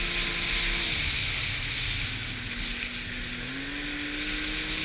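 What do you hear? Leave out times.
Snowmobile engine running under way, its pitch climbing and dropping several times as the throttle is opened and eased off, over a steady hiss.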